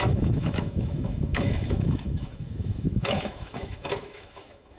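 Steel woven-wire fence wire being wrapped around itself with a hand wire-twisting tool: low rustling handling noise with a few sharp metallic clicks, one every second or so, dying away near the end.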